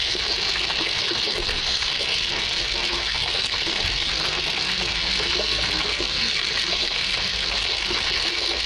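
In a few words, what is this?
water jet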